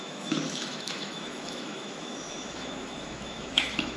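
Close-miked mouth sounds of a man chewing a bite of a breaded, fried cutlet: soft wet smacks and a few sharp clicks, with the sharpest near the end.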